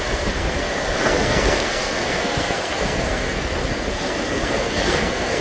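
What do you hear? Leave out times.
Sea surf breaking and washing over shoreline rocks just below, swelling and ebbing as each wave comes in, with wind buffeting the microphone.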